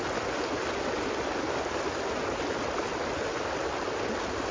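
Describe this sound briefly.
Flowing water, running steadily and evenly without pause.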